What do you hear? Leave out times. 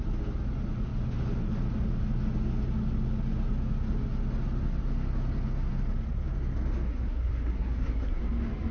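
Car engine and road noise while driving.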